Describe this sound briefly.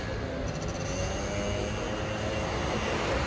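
Steady vehicle noise: an even low rumble with hiss over it, no clear start or stop.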